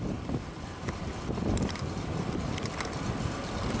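Wind buffeting the microphone of a camera riding along on a moving bicycle, a gusting low rumble mixed with tyre and road noise, with a few brief sharp clicks.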